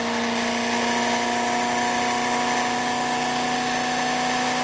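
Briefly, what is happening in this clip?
Homemade iron-core axial flux pulse motor running, a steady whine made of several pitches over a hiss.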